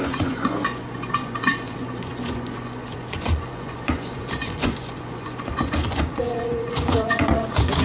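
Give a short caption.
Kitchen knife cutting through a pineapple's tough rind, with irregular sharp clicks and knocks as the blade and fruit strike the cutting board.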